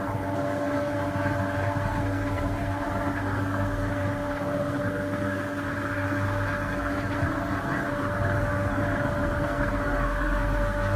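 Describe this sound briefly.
Electric motor of a Future Automation TV lift running steadily as it raises a flat-screen TV out of an end-of-bed cabinet: a low, even motor hum.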